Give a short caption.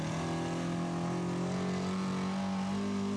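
Chevrolet pickup's engine at full throttle pulling a weight-transfer sled.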